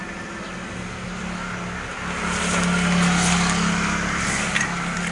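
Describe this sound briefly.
A motor vehicle passing by.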